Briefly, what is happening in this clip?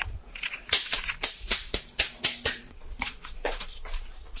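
A rapid, irregular series of sharp cracks and clicks over a low hum, a few of them much louder than the rest.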